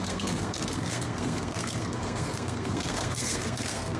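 Foil wrapper of a Prizm basketball card pack crinkling as gloved hands tear it open and slide the cards out: a few short crackles about half a second in and again near the end.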